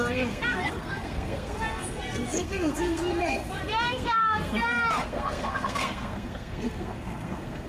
三重玫瑰公園, Sanchong Dist., New Taipei City - Children Playground
In the Park, Children Playground
Zoom H4n +Rode NT4
New Taipei City, Taiwan, 13 February, 13:17